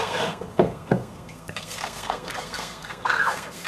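Kitchen handling noises: a glass jar and an unglazed clay roaster (Römertopf) being moved on a wooden cutting board, with two light knocks about a second in.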